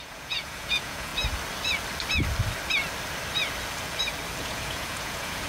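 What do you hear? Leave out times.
Pied avocets calling.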